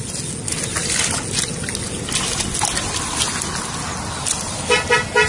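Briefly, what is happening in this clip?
Hands scraping and packing damp, gritty soil around a buried clay pot, with scattered crunches and clicks.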